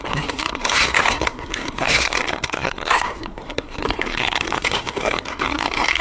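The cardboard box and clear plastic case of a 1:64 MINI GT diecast model car being handled and opened by hand: an irregular run of crinkly rustles, scrapes and small clicks.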